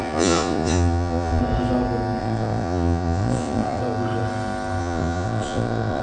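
Steady electrical hum in a crowded hall, with low indistinct voices of the congregation. A sharp knock about half a second in, followed by a smaller one half a second later.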